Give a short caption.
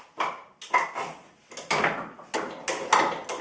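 Wooden Wing Chun dummy being struck.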